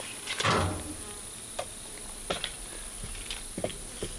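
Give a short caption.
Honeybees buzzing around disturbed hives.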